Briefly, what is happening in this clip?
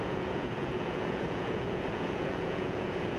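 Hayabusa shinkansen running steadily, heard from inside the passenger cabin: an even rushing running noise with a steady low hum.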